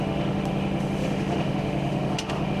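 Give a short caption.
John Deere XUV865R Gator's diesel engine idling steadily, with scattered metal clanks and knocks as the plow mount is handled.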